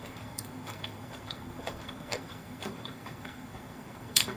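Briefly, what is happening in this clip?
Close-miked chewing of soft lobster meat: small wet mouth clicks and lip smacks at an irregular pace.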